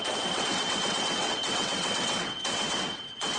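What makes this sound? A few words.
gunfire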